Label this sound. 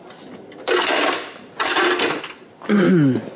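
switch contacts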